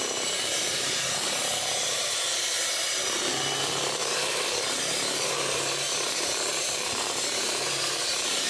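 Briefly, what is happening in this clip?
A spoon scraping around the sides of a plastic mixing bowl in short, irregular strokes.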